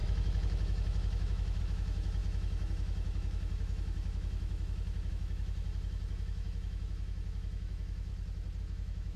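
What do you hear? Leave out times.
Older tractor's engine running steadily as it pulls a field roller past.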